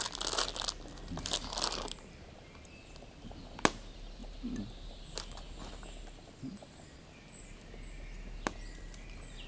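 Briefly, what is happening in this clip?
Birds chirping.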